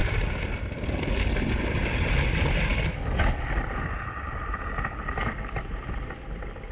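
K'nex model roller coaster train running along its plastic track, a steady rattling rumble with a few sharper clacks after the middle.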